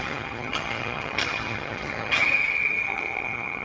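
Ice hockey referee's whistle: one long steady blast of under two seconds, starting a little past halfway, loud at first and trailing off, over arena noise. A few sharp knocks come before it.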